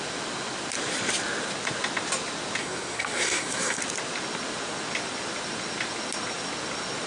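Handling noise as a miniature on its painting holder is turned in the fingers and a fine brush is worked on it: a few small sharp clicks and light ticks with a brief rustle, faint over a steady hiss.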